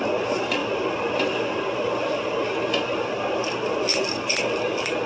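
Squeeze-handle metal cookie scoop scraping and clicking against a stainless steel mixing bowl as cookie dough is scooped out, faint at first, with a few sharper clicks near the end.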